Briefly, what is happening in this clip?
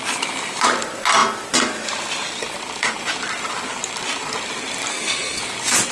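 Plastic fork clicking and scraping against a plastic cup while tubifex worms are chopped into small pieces.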